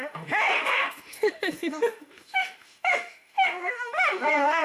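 Dog barking and howling in a string of about six short, wavering yowls, a guarding protest at someone trying to touch its pregnant owner's belly.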